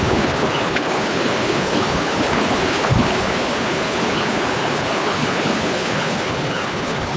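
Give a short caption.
Sea waves washing and breaking against a rocky shore.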